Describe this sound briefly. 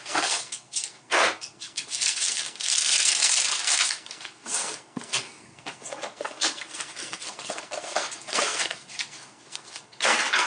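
Hard drive retail packaging being handled: cardboard boxes knocked and slid about, with crinkling of plastic and anti-static bags.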